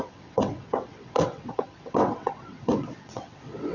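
Punch needle stabbing in and out of fabric stretched tight in a wooden embroidery hoop, making small close stitches. Each punch is a short soft click, about two a second.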